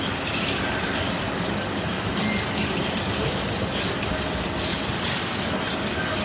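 Generator engine running steadily with a continuous low hum, with a few faint clinks from work nearby now and then.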